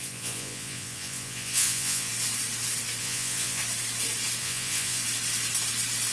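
Polenta slices frying in olive oil in a pan: a steady, even sizzle, with one sharp knock about one and a half seconds in.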